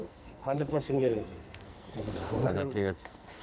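Domestic teddy high-flyer pigeons cooing: three wavering coos about a second apart.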